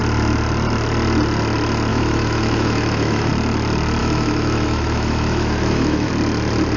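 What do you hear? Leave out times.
1937 Sears Waterwitch 2.5 hp two-stroke outboard motor running steadily at one speed, under way driving a small boat.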